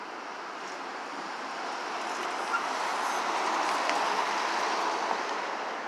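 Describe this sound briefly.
Street traffic: vehicles driving past close by, the noise swelling and fading as each one passes.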